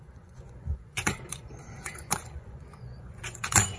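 BMX bike hopped on its rear wheel along a concrete curb: a string of sharp knocks and metallic rattles as the rear tyre lands and the bike's parts shake, with the loudest knock near the end.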